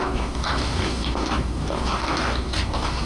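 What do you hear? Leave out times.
A person chewing a mouthful of soft cheese bread close to the microphone, with irregular wet mouth clicks and smacks.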